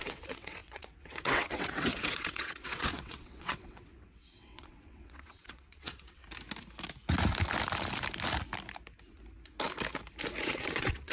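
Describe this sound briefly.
Plastic candy and snack wrappers crinkling and rustling in irregular bursts as packaged snacks are handled and packed into a cardboard box, with short pauses between handfuls and a couple of dull knocks.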